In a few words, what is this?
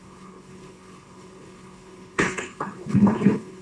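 click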